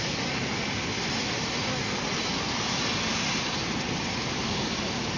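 Military helicopters' turboshaft engines running steadily on the ground ahead of take-off, a loud, even, unbroken noise.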